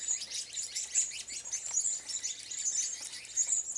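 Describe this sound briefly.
A flock of white-crowned sparrows keeps up a dense, unbroken chatter of high chips and twitters.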